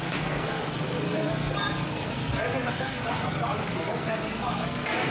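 A small car's engine running at low speed, a steady low hum under general street noise, with indistinct voices of people nearby.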